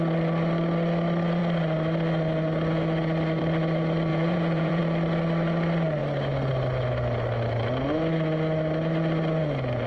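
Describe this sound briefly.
The two-stroke petrol engine of a 1/5-scale Rovan Baja RC buggy running at a steady cruising buzz.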